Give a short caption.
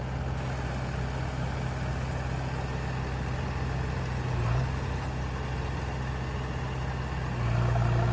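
Diesel engines of a JCB 3DX backhoe loader and a Sonalika tractor running, a steady low hum.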